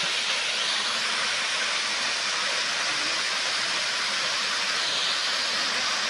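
Small waterfall pouring down a rock face into a pool: a steady rushing hiss of falling water.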